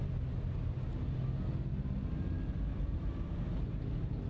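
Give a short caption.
A procession of Mazda MX-5 Miatas and other small roadsters driving past at slow parade pace: many engines running at low revs together, with engine notes rising and falling as cars go by.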